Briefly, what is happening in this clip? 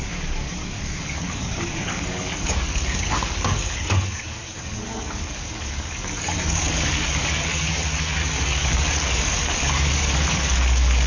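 Chapli kababs frying in hot oil in a large karahi, a steady sizzling hiss. Sharp clicks of a metal spatula against the pan come now and then.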